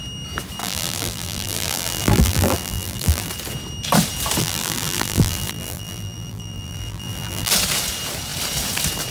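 A long wooden stick striking and rattling the branches and leaves of a tree in a series of sharp knocks, the two loudest together a little over two seconds in. A steady high-pitched beep runs underneath, typical of an FPV quad's lost-model buzzer.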